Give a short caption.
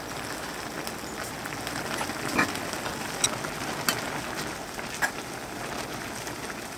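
A pot of salted, oiled water boiling with Hakka noodles in it, a steady bubbling crackle with a few light utensil clicks.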